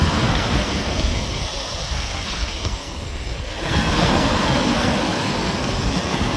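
Sea waves washing onto a stony shore: a steady rush of surf that eases off and swells again about halfway through.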